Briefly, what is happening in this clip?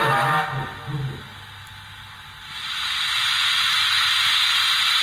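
Loksound sound decoder in a model 0-4-0 Camelback steam locomotive playing a steam whistle.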